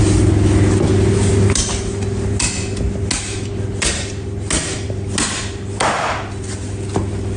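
Large butcher's knife chopping through a lamb carcass's ribs and backbone onto a wooden block: about eight sharp strikes, a little faster than one a second. A steady low hum underneath drops away about a second in.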